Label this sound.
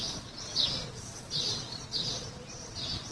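bird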